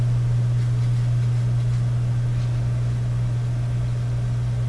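Old Maxtor hard drive running steadily while HD Tach reads it sequentially, heard as an even low hum.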